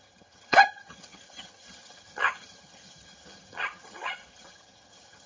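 A dog barking while herding sheep: one sharp, loud bark about half a second in, then a few shorter, quieter barks.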